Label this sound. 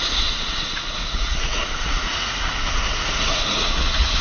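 sea waves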